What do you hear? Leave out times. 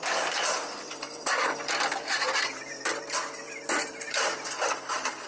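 Scrap metal clanking and clattering as junk (metal chairs, a wire basket, grill parts) is dragged off a trailer and thrown onto a scrap pile.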